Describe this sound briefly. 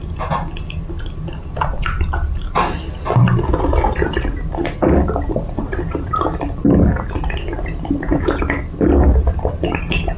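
Close-up eating sounds: soft, wet mouth smacks and slurps of jelly and pudding.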